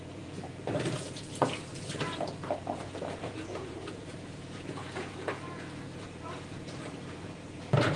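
Dishes being washed by hand in a stainless steel sink: irregular clinks and knocks of crockery and utensils, with a louder burst of noise about eight seconds in.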